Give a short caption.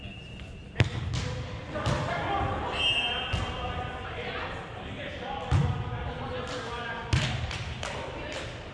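A volleyball being struck by players' hands in rallies, a string of sharp smacks, amid unintelligible voices in a large echoing hall. Several short high whistle blasts sound through it.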